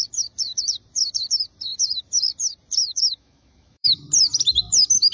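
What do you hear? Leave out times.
White-eye singing: a rapid, high twittering of short sliding notes.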